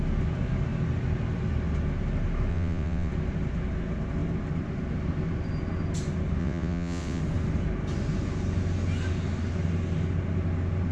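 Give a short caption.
Diesel engine and exhaust of a Wright StreetDeck double-decker bus under way, heard from the upper deck: a steady low rumble with a blowing exhaust, meaning an exhaust leak.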